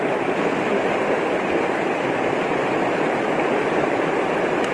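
Shallow rocky river rushing steadily over stones through a stretch of small rapids.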